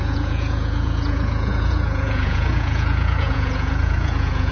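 Diesel tractor engine running steadily while it pulls a tillage implement through the soil.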